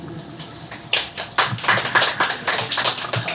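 Small audience clapping by hand, starting about a second in and dying away near the end.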